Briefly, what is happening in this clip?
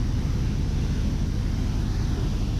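Self-serve car wash high-pressure wand spraying water onto a car: a steady hiss over a continuous low hum.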